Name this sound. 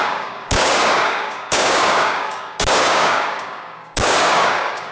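pistol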